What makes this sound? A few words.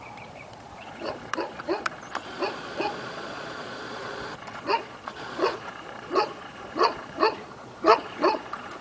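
animal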